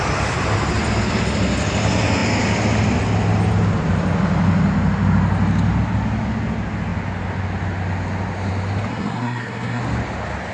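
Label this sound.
traffic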